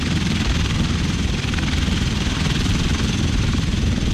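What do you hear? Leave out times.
Tiltrotor aircraft engines and rotors running close by.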